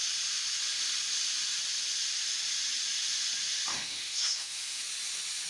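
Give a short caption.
Pressure cooker venting steam through its valve as the pressure weight is held up by hand: a loud, steady hiss.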